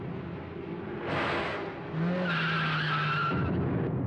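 A car skidding with its tyres screeching for about a second and a half, starting about two seconds in, after a short rushing burst of noise.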